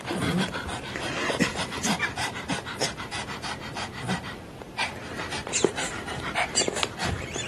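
Papillon dog panting quickly and evenly, faint, out of breath from a long spell of fetch play.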